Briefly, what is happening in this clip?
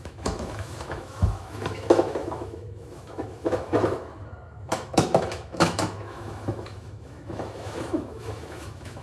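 Papers, a laptop and a tablet being handled and set down on a desk.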